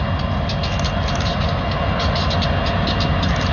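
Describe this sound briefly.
BNSF diesel locomotives hauling a freight train past at low speed: a steady low rumble of engines and wheels on rail.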